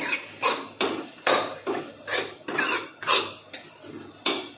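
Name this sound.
ladle stirring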